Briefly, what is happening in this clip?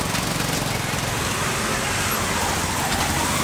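Steady street traffic noise: a continuous low rumble of motor vehicles running and passing.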